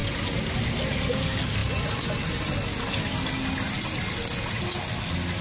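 Pond water splashing and churning as a crowd of tilapia jostles at the surface, with about six sharp pops or smacks in the second half.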